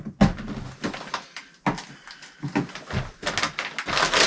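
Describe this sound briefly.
Irregular knocks and clunks of hard plastic as a portable toilet is shifted and lifted apart by hand.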